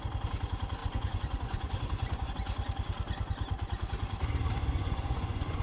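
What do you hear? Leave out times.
A single-cylinder adventure motorcycle engine running at low, even revs during an off-road trail ride, with a steady pulsing beat.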